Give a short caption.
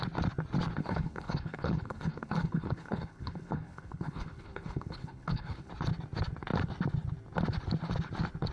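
Footsteps of a hiker walking along a trail.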